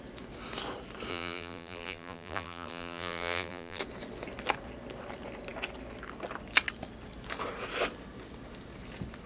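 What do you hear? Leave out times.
Close-miked eating: a man biting and chewing chicken adobo and rice eaten by hand, with many sharp, irregular mouth clicks throughout.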